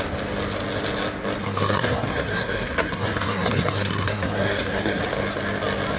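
High-voltage electric arc burning among substation switchgear: a steady harsh buzz with a low electrical hum under a rushing crackle.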